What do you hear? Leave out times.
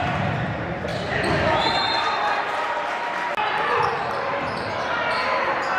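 Live sound of a high school basketball game in a gym: the crowd's overlapping voices and shouts, with the basketball bouncing on the hardwood court.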